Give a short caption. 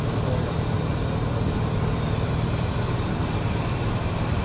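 Cessna 172's piston engine and propeller running steadily in flight, heard from inside the cabin: an even low hum with a hiss of airflow over it.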